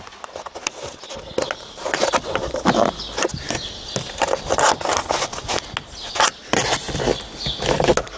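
Irregular clicks and taps of a screwdriver prying at a plastic sun-visor clip cover, with rubbing and handling noises of the plastic trim in between.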